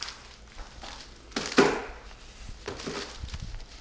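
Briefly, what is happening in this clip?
Rustling, crinkling and knocking handling noises.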